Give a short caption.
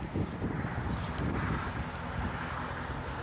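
Wind buffeting the microphone.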